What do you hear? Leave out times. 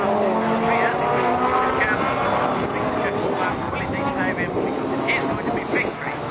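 Rallycross cars' engines revving hard and changing gear as they race around the circuit. Several engines run at once, their pitches rising and falling, with some tyre squeal.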